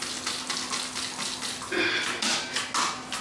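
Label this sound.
plastic bowl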